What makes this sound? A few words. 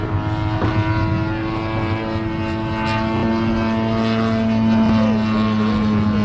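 model airplane engine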